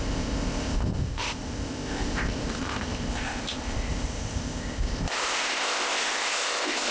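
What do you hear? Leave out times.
Strong wind buffeting the microphone with a low rumble, over the rush of breaking waves around a sailing yacht in heavy weather.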